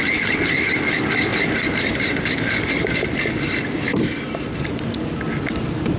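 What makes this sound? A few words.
fishing reel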